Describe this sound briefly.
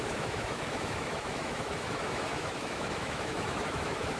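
Heavy rain falling steadily, an even hiss.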